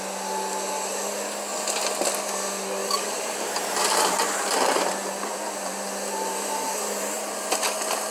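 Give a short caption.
Kobelco hydraulic excavator's diesel engine running with a steady hum, with scattered knocks and scrapes as its bucket digs soil and dumps it.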